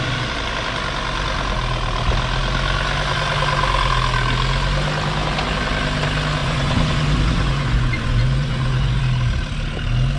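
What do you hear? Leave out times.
Jeep Grand Cherokee WJ's 2.7 CRD diesel engine pulling slowly up a rocky off-road track, its note rising and falling with the throttle and getting louder as it draws near.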